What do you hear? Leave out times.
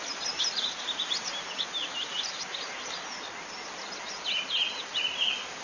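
Small birds chirping in short runs of quick high notes, again and again, over a steady outdoor hiss.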